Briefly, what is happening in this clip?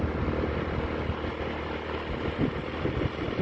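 Small motor scooter running while being ridden, with wind buffeting the microphone in irregular gusts.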